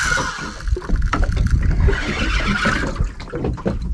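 Wind and water noise aboard a small fishing boat, with a low rumble and a few light clicks and knocks about three seconds in.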